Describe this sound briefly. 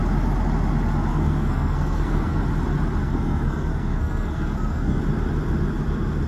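Caterpillar 980G wheel loader's diesel engine running steadily.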